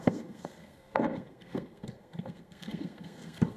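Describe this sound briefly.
Wooden Forstner-bit insert being worked loose from its wooden drawer box by fingers hooked in its bit holes: irregular wooden knocks and rubbing as it shifts and catches, a little tricky to get out.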